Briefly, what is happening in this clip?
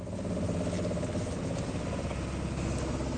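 JCB JS130 LC excavator's diesel engine running steadily at raised revs.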